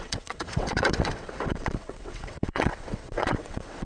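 Irregular knocks and rattles of a landing net holding a small, just-landed pike being handled against the bottom of a small boat, with the loudest knock a little before three seconds in.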